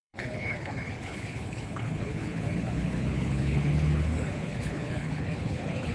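Audience chatter from a crowd, with a steady low rumble that swells around three and a half seconds in.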